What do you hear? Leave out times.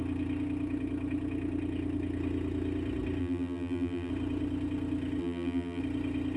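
Portable sawmill's small gasoline engine idling steadily at an even pitch.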